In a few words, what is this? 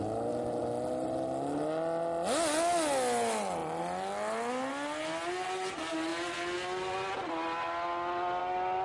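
motorcycle engine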